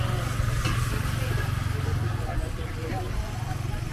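Street ambience: passers-by talking over a steady low vehicle-engine rumble, which eases slightly near the end.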